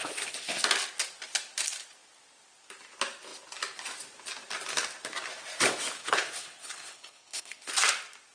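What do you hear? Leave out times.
Cardboard and plastic pen packaging being pried and torn open by hand: irregular crackling, clicking and tearing.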